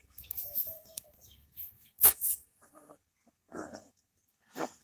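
A puppy making a few short vocal sounds, roughly a second apart. A sharp knock comes about two seconds in.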